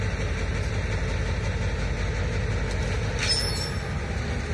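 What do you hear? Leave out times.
Steady low rumble of a GEU-40 diesel-electric locomotive hauling a passenger train.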